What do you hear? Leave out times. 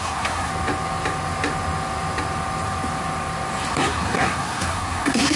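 Kitchen prep sounds: scattered clicks, knocks and clatter of tin cans of tomatoes and metal utensils being handled, with some wet pouring and sloshing. A steady hum runs underneath.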